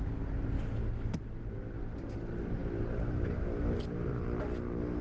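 Kawasaki Ninja 400's parallel-twin engine running at a steady pitch, with a couple of sharp clicks.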